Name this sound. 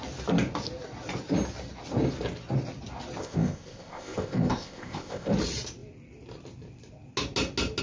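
stirring spoon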